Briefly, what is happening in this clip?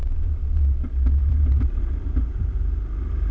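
Toyota Hilux pickup driving over soft sand dunes: a heavy, steady low rumble from the vehicle that swells and dips, with the engine note rising and falling faintly now and then.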